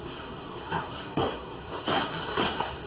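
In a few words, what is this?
clattering tools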